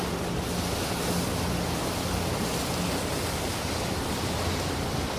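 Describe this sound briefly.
A steady rushing noise, like wind or surf, with a faint low hum beneath it.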